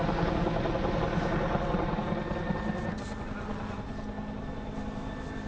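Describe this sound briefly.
A helicopter flies overhead.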